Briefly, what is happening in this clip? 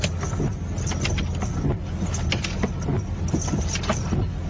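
Steady low rumble of a car heard from inside the cabin, engine and road noise while driving, with irregular light knocks and squeaks at the windshield where the wipers sweep the wet glass.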